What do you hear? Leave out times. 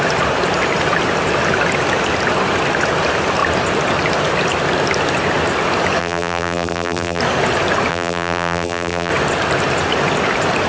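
Steady sound of running water, like a flowing stream: an even rushing noise with fine splashes that does not change.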